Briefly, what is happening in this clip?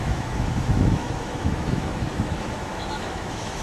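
Street noise: a steady low rumble of passing traffic.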